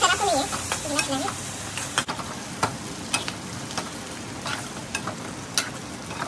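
Rat meat and vegetables frying in hot oil in a wok, sizzling steadily. A steel spatula stirs them, scraping and clinking against the pan about twice a second.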